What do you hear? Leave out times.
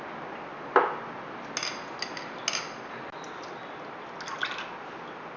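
Metal spoon and white porcelain bowl clinking against each other and against a stainless steel loaf pan while a citrus jelly mixture is poured, with light splashing. The clinks come singly and in small groups, some ringing briefly.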